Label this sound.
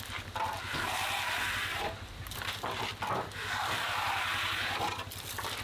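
concrete trowel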